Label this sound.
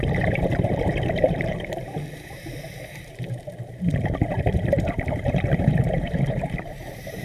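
water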